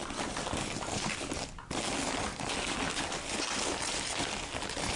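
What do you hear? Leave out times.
Clear plastic bag crinkling and rustling in irregular bursts as a motorcycle helmet is pulled out of it.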